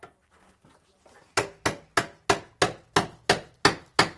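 Hammer striking the nailed-in bathroom exhaust fan at the ceiling joist to knock it free. About ten sharp, evenly spaced blows, roughly three a second, begin about one and a half seconds in after a few faint knocks.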